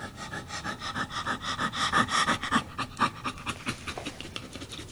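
A dog panting quickly, about five or six breaths a second, faint and loudest around the middle.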